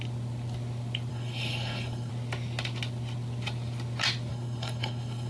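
Plastic Blu-ray case and discs being handled as the discs are put back in: a few light clicks and one sharper click about four seconds in, over a steady low hum.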